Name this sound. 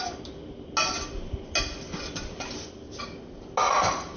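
spoon and pan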